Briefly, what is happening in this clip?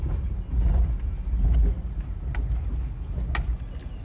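Road and engine noise inside a moving car's cabin.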